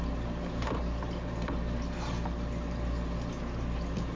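Aquarium water circulation: a steady pump hum with running, splashing water. Three light knocks break in, about one second, two seconds and near the end.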